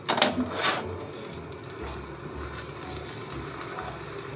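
Beaten eggs frying in a hot nonstick pan while a spatula pushes them around. A louder rush of sizzle and scraping comes in the first second, then a steady, quieter sizzle.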